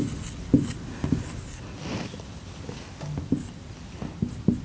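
Marker pen writing on a whiteboard: irregular short taps and squeaks as figures are written, with no steady rhythm.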